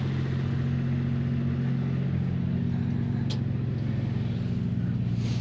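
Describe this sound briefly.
Kawasaki Mule utility vehicle's engine running steadily, just after being started.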